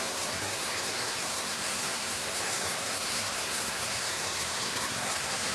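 Chicken masala gravy simmering in the pot, a faint, steady crackle over a low hum.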